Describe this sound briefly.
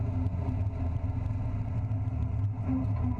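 Race truck's engine running steadily at speed, heard from inside the roll-caged cab: a loud, unbroken drone.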